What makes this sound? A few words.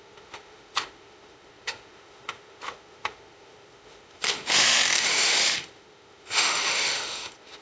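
cordless power tool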